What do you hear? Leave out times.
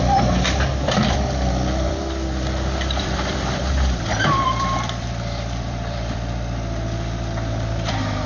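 Skid steer engine running steadily, its pitch rising and falling as it works.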